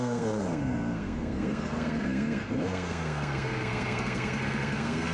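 Dirt bike engine revving and dropping as the bike slows, with a short throttle blip about two and a half seconds in, then running steadily at low revs.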